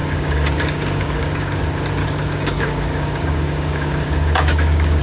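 Steady low hum of an automatic glass remover machine's vacuum suction pump, louder for about a second past the middle, with a few light clicks and a short scrape as a phone's LCD is slid off its glass.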